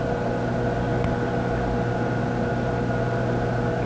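Steady low mechanical hum with hiss, with a single sharp click about a second in.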